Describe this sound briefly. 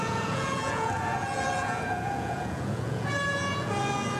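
Honda Gold Wing touring motorcycles passing slowly, their engines a low hum under a loud tune of stepped, held notes.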